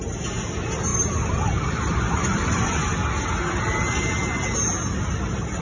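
Concert crowd screaming and cheering, swelling in the first second and staying loud, with many high-pitched screams.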